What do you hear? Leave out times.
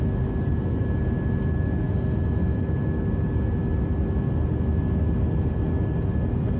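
Airbus A319 jet engines and rushing air heard as a steady, loud drone, with a few faint steady tones running through it.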